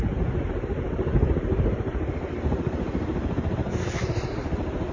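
Emerson Fresco ceiling fan with four blades spinning on high speed: a steady, pulsing whoosh of the blades and the air they push onto the microphone. A brief, louder burst comes near the end.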